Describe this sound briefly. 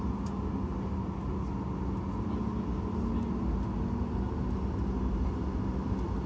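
Cabin noise of a Boeing 737 MAX 8 taxiing: its CFM LEAP-1B engines humming at idle with a steady tone over a low rumble, slowly growing a little louder.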